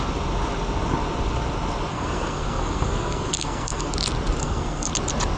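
Small clicks and taps of a hook and line being worked out of a small sheepshead's mouth by hand, bunched together about three and a half to five seconds in, over a steady low rumble of wind on the microphone.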